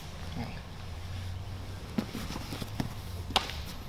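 Two grapplers shifting on a foam mat: a few soft thuds and slaps of hands and feet on the mat in the second half, over a steady low room hum.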